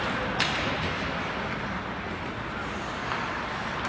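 Ice hockey arena ambience during play: a steady hubbub of the rink with one sharp crack about half a second in.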